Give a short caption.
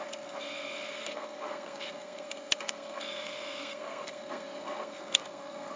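Brother DCP-T710W ink tank printer running its initial cleaning cycle after its ink tanks were filled: a steady hum.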